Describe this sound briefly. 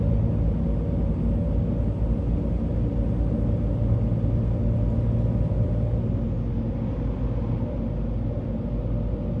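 Passenger train running, heard from inside the carriage.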